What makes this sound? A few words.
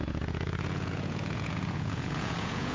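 motorcycle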